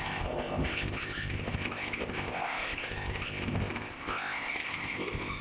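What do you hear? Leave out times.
Onboard sound of a Team Associated SC10 electric short course RC truck racing: a whine from the motor and gears that rises and falls with the throttle, over a loud, steady rumble and rattle from the chassis and tyres on the track.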